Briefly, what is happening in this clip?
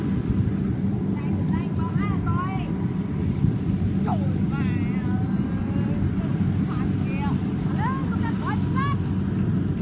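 Steady low drone of an engine running.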